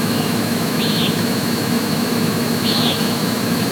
Soundscapes > Nature
Nighthawk before dawn Sony D100 MAY 21 2025 vTWO
The joy of recording audio is that you can set up a recorder, then go on and do other things like write, garden, wash dishes, heck, you can even participate in this wonderful hobby as you sleep! That is exactly - and happily - what happened to me recently. I set up my Sony PCM D100 and its built-in microphones oriented in X-Y in the weeds at the edge of a small town park. I then went to sleep. Imagine my great surprise the next morning then when I discovered I had " captured " one of my favorite sounds which, to me, is representative of summer: the call of the Common Nighthawk. The scientific name of this mosquito eater is Chordeiles minor. From what I could estimate from my timeline, about 2:30 in the morning this Nighthawk started flying slow circles around the park neighborhood and began its sad-sounding single note call. Enjoy this sound of summer!
Birds, Peaceful, Nature, Chordeiles, Chordeiles-minor, Overnight, Forest, Bird, Nighthawk, Park